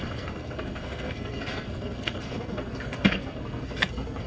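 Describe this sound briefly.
Stacked plastic storage totes and lids knocking and scraping as they are pulled off a shelf and handled, with a few sharp knocks over a steady low background hum.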